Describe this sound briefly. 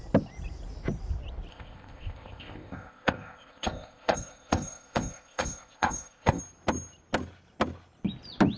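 Claw hammer driving a nail into the wooden planks of a crate: a few scattered knocks.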